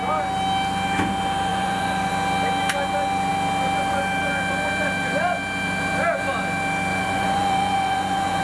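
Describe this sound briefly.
Steady machinery hum with a high whine inside an M109A6 Paladin self-propelled howitzer's crew compartment.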